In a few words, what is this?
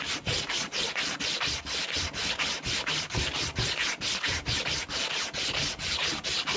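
sandpaper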